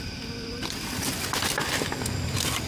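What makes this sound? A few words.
hammering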